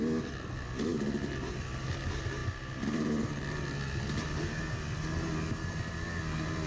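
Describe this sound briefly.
Yamaha YZ250 two-stroke dirt bike being ridden hard, its engine revving up and dropping back again and again as the throttle is opened and rolled off.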